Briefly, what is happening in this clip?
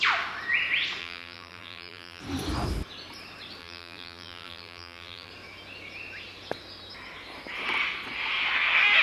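Early-morning forest birdsong: many small birds chirping at once, with a few louder brushing or knocking sounds.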